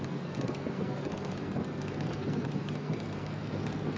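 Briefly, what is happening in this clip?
Wind rushing over the microphone at the open window of a moving road vehicle, with the steady hum of its engine and tyres on the road underneath.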